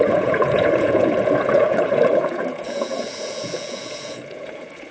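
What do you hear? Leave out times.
Scuba breathing heard underwater through a demand regulator.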